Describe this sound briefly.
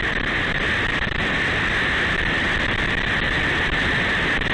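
Loud, steady rushing of engine and wind noise from a moving vehicle, recorded on board.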